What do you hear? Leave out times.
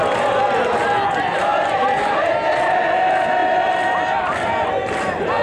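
Baseball crowd's cheering section chanting and shouting in unison, many voices carrying on without a break.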